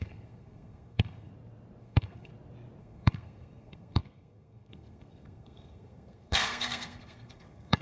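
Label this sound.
basketball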